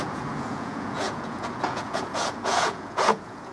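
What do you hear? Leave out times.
Wooden boards being handled and set on a log, with scattered knocks and taps of wood on wood, over a steady background hum of traffic.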